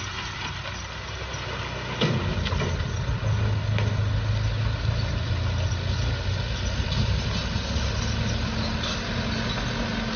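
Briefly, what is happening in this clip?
Diesel engines of loaded dump trucks running as they drive along a road. The first engine fades as its truck pulls away.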